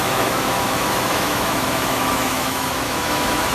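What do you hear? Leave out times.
Woodmaster 4-axis CNC copy shaper running, its cutter spindles and sanding heads machining a curved wooden workpiece: a steady machine and wood-cutting noise.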